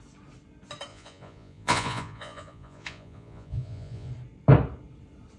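Kitchen handling sounds: scattered clinks and knocks of dishes and utensils on a counter, with louder knocks a little after one and a half seconds in and about four and a half seconds in.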